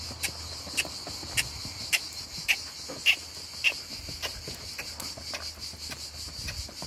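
Steady high-pitched drone of cicadas. Through the first half, a regular clicking comes about twice a second, then fades.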